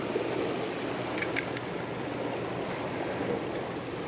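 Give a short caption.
Steady rush of churning tailwater flowing out below a dam, with a few faint clicks.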